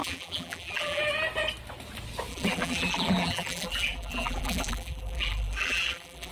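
A flock of hens clucking and calling while they feed: a string of short clucks with one longer, drawn-out call about half a second in, and scattered sharp clicks.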